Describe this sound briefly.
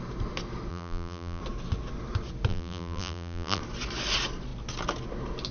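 Hands handling cardstock pieces on a craft mat: light paper rustles, soft scrapes and small taps.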